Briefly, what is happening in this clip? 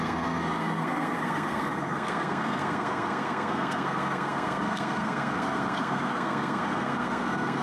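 ScotRail Class 158 diesel multiple unit running.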